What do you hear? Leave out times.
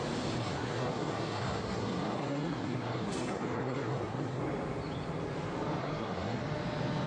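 NS 1700-class electric locomotive of a DD-AR double-deck train standing at the platform, its machinery running in a loud, steady whir.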